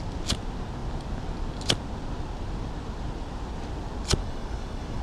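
Three sharp clicks or snaps, about half a second, two seconds and four seconds in, over a faint steady hiss.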